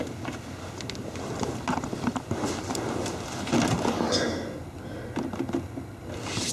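A cat jumping up onto a carpeted cat-tree platform, landing with a single sharp thump about three and a half seconds in, among small scattered clicks and rustles.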